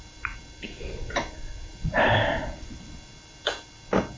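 Light clicks and knocks of plastic parts being handled as a mobility scooter's display panel housing is fitted back onto the handlebar. There is a short rustle about two seconds in and two sharp clicks near the end.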